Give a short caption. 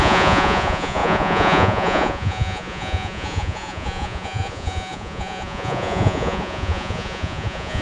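Paragliding variometer beeping in short tones that step up and down in pitch, the sound it makes while climbing in rising air.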